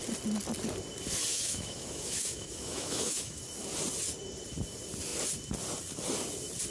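Threshed rice grain swept and scooped by hand across a woven bamboo mat, a dry rustling hiss coming in short bursts about once a second.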